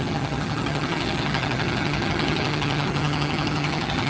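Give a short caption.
Single-cylinder radiator-cooled diesel engine of a two-wheel hand tractor running steadily as the tractor is walked along and turned.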